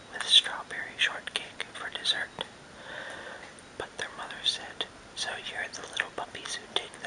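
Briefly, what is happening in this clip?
A man whispering steadily as he reads a bedtime story aloud, with small clicks between words.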